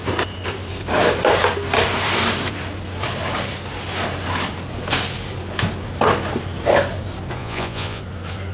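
Projector packaging being unboxed by hand: scattered knocks and clicks of cardboard and plastic, with a longer rustle about two seconds in.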